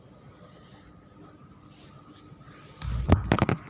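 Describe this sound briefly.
Handling noise on a phone's microphone.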